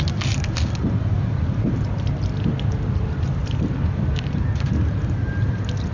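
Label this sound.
ambience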